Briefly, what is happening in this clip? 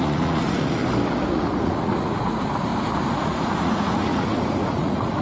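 A Trolza-5265.08 'Megapolis' trolleybus pulling in to a stop, over the steady noise of tyres and passing traffic on a snowy road.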